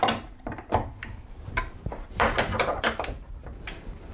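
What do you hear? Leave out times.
Scattered metal clicks and clinks of an 8mm Allen wrench being handled and fitted into a bicycle crankset's bolt.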